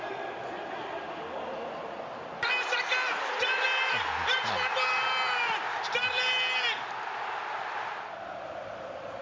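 Stadium crowd noise, with a man's excited, high-pitched football commentary shouting over it for about four seconds, starting about two and a half seconds in.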